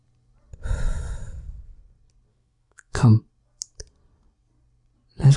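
A man's long exhaled sigh about half a second in, lasting about a second. It is followed by a short, low voiced sound and a faint click, and speech begins near the end.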